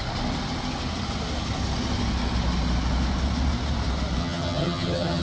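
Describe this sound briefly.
Vehicle engines running by the road.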